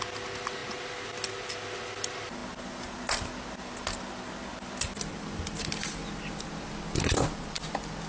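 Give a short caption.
Long acrylic fingernails and a small metal tool clicking and tapping against an opened iPhone's frame and parts on a silicone mat. The light ticks are scattered.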